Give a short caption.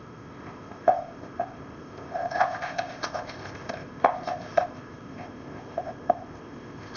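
A kitchen knife chopping and scraping on a plastic cutting board as stinging catfish are cut up.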